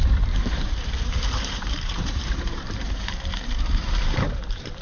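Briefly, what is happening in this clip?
Wind buffeting the microphone.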